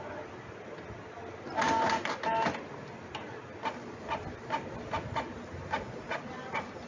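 Canon PIXMA G2000 inkjet printer mechanism working as it starts a print: a burst of loud clicking and clatter with short tones about one and a half seconds in, then regular ticking about three times a second.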